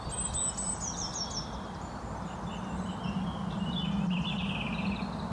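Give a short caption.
Garden birds chirping faintly in the background.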